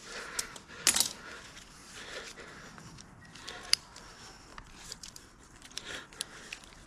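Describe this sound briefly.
Metal climbing hardware, carabiners and rope-access gear on a tree climber's harness, clinking and jingling in scattered light clicks as he moves his weight from the lanyard onto the climbing line.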